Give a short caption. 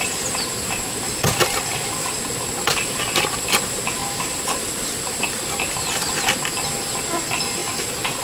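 Mostly quiet, with a handful of sharp knocks from a hoe blade striking stony soil.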